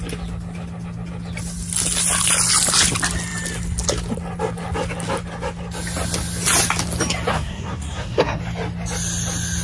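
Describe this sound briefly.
A dog panting close by, with a hose spray hissing on and off in three bursts as water is sprayed at the dog.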